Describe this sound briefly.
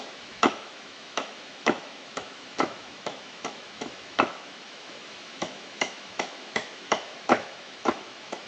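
A hand tool striking a cedar log over and over.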